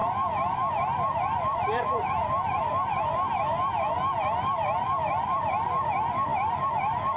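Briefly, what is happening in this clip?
Several police vehicle sirens wailing in a fast warble, overlapping one another without a break, over traffic noise and the murmur of onlookers' voices.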